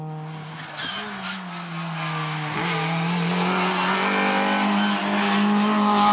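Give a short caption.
Renault Clio rally car's engine revving hard through the gears, its pitch climbing and dropping again and again as it accelerates and lifts off for corners.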